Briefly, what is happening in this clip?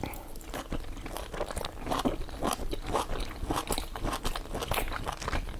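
A person biting into and chewing pan-fried dumplings, a steady run of small irregular clicks and crunches from the mouth.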